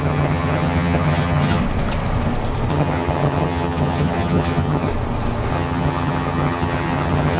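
Steady low rumble of a Hino tow truck driving on a rough, bumpy city road, heard from inside the cab, with engine hum and a few faint knocks.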